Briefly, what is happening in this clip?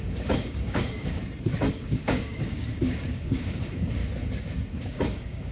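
Thameslink Class 700 electric multiple unit moving past on the track, with a steady low rumble and wheels clicking irregularly over rail joints and pointwork.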